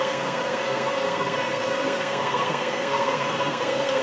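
KitchenAid Heavy Duty stand mixer running steadily on low speed, its motor humming as the wire whip beats powdered sugar into cream cheese frosting in the steel bowl.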